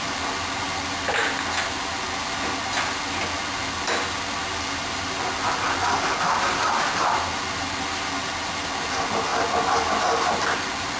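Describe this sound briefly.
Brass-backed hand saw cutting wood, rasping through the cut in four bouts of back-and-forth strokes with pauses between, over a steady background hiss.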